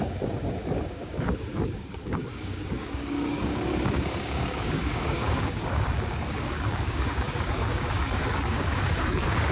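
Motorcycle underway on the road, its engine running under a heavy buffeting of wind on the microphone, growing louder toward the end.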